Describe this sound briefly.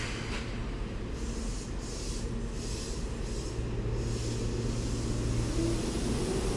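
Seibu 2000-series electric train standing at the platform, its equipment giving a steady low hum.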